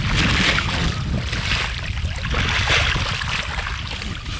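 Wind buffeting the microphone outdoors by the water: a loud, unsteady low rumble with a hiss of noise over it.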